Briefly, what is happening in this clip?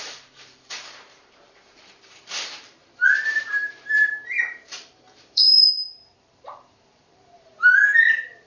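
Two Congo African grey parrots making their relaxed bedtime 'winding-down' noises: a string of short whistles, squeaks and chirps, many gliding up or down in pitch.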